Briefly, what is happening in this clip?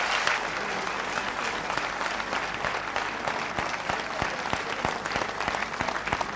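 Standing crowd of spectators applauding, a dense steady patter of many hands clapping.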